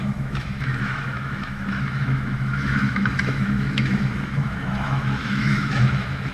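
Ice hockey play: skate blades scraping and carving on the ice, swelling and fading as players skate past, with a few sharp clacks from sticks and puck, over a steady low hum of the arena.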